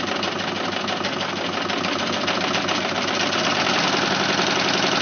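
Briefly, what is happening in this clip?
Success Lucie overlocker stitching a narrow three-thread edging stitch at a short stitch length along a strip of fabric, running at a steady speed with a fast, even rattle of needle and loopers.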